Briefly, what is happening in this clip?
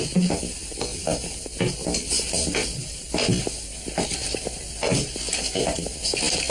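Footsteps of several people walking across a stage floor.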